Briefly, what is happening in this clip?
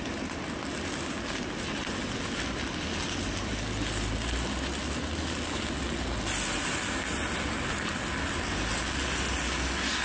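Portobello mushrooms and yellow capsicum sizzling steadily in a frying pan on a portable gas stove, with a few light clicks.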